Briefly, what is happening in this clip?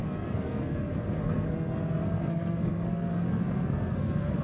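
Kia Picanto 1.1's four-cylinder petrol engine accelerating at full throttle, heard from inside the cabin with the windows open.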